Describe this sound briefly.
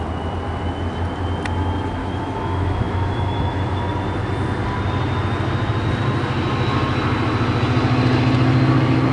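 Metro-North commuter train running along the platform with a steady low engine hum and a whine that rises slowly in pitch as it picks up speed.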